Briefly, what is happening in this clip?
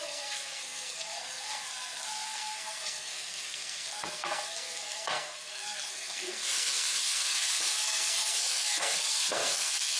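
Sliced shallots and garlic sautéing in melted margarine in a nonstick wok until fragrant.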